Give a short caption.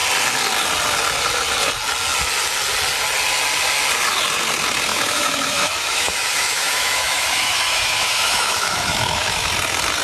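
Angle grinder fitted with a chainsaw bar-and-chain attachment running at high speed and cutting through a plum tree trunk: a loud, steady high-pitched motor whine with the chain rasping through the wood.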